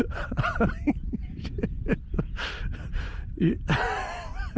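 A man's wordless exclamations and laugh-like noises, sliding up and down in pitch, over a steady low rumble.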